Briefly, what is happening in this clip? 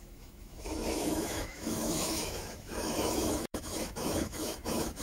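Steel chisel being honed back and forth on a diamond sharpening plate, a gritty rasping rub.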